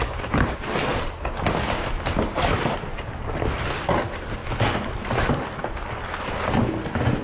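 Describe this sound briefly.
A cardboard box holding plastic cutting boards being pulled over and handled: irregular knocks, clatters and cardboard scraping and rustling as the boards shift against the box.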